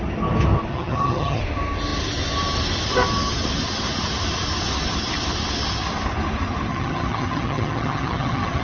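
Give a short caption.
Kenworth T360 tilt tray tow truck reversing, its reversing alarm giving a steady run of beeps over the diesel engine running.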